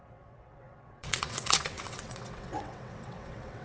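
Plastic and paper food wrapping being handled and opened, a burger coming out of its packaging. After about a second of quiet there is a quick string of sharp crinkles and clicks.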